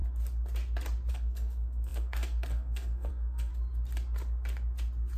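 A tarot deck being shuffled by hand: a quick, irregular run of soft card flicks and slaps. A steady low hum runs underneath.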